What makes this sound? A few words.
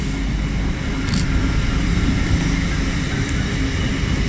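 train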